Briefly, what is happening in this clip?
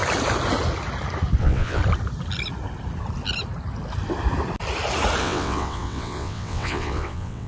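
Small waves lapping and washing up onto a sandy shore.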